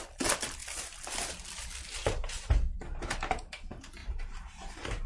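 Plastic wrapping crinkling and tearing as a hobby box of baseball cards is unwrapped and opened, in quick irregular rustles and rips.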